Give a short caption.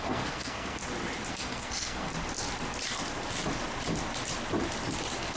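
Crinkling and rustling of a trading card pack being opened and its cards handled: a steady run of small crackles with a few sharper snaps.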